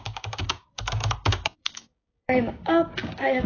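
Quick, sharp taps of typing on a tablet, in short runs, stopping about two-thirds of the way through. A voice starts near the end.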